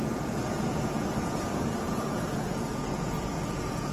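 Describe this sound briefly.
Steady hum of a stationary Meitetsu 1000 series electric train: its roof air-conditioners and auxiliary equipment are running, with a faint high steady whine over the hum.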